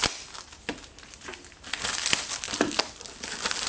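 Plastic packaging crinkling and crackling as a motorcycle helmet intercom's retail box is unpacked by hand: a few scattered crackles, then denser crinkling from about halfway.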